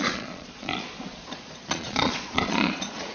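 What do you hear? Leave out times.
Crowded fattening pigs grunting and calling: a dense, irregular run of short calls, several overlapping, some rising higher and louder.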